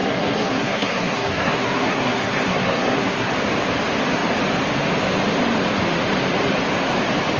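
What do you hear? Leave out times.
Whitewater river rapids rushing steadily: fast water churning over rocks in a continuous, even noise.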